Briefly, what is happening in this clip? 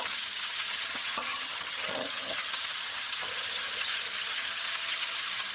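Chunks of crocodile tail meat frying in a hot metal wok with a steady, loud sizzle.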